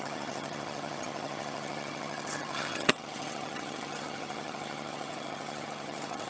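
A steady mechanical hum, like an idling engine, with a single sharp click about two and a half seconds in.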